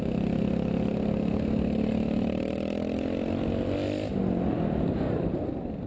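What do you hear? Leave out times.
Trial motorcycle engine running under throttle, its pitch rising and falling as the rider opens and closes the throttle.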